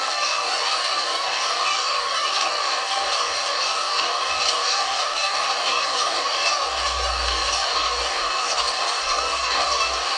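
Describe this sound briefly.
Harrison metal lathe running with the work turning, a steady mechanical rattle with a constant whine.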